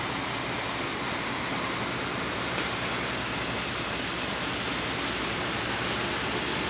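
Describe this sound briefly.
Oxy-fuel cutting torch hissing steadily as it cuts through structural steel, over a steady low engine hum.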